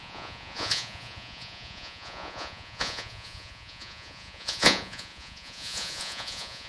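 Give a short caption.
Hands working at the packing tape on a cardboard monitor box: a few sharp knocks and scrapes against the cardboard.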